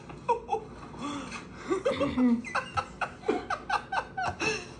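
A person laughing: voiced, gliding sounds at first, then a run of short, even ha-ha bursts, about three a second, through the second half.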